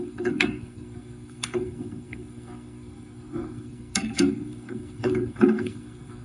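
Metal chuck key clicking and scraping in the drill press's keyed chuck as a drill bit is tightened, in short irregular clusters of clicks, over a steady low hum.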